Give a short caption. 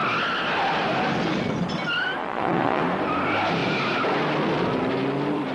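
Car engines revving hard and rising and falling in pitch as they shift gears, with repeated tyre squeals as the cars corner at speed.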